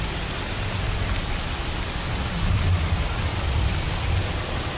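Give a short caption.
Steady rain falling, with thunder.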